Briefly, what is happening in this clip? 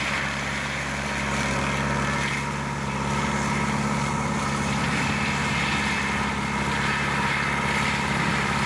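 Lamtrac LTR6125 tracked carrier's diesel engine running steadily under load, driving a Denis Cimaf 180D forestry mulcher head.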